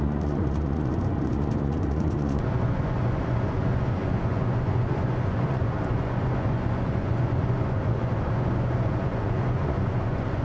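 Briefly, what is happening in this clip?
Steady road and engine noise heard inside a car cabin while driving on a highway, a constant low rumble.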